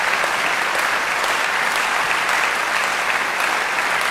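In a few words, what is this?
applause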